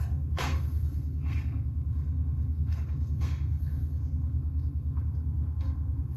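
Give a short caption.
Steady low hum of room noise, with scattered small clicks and taps as a small screwdriver and an X-ray exposure hand switch are handled.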